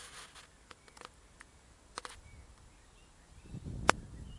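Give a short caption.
Camera handling noise: scattered clicks and rustles.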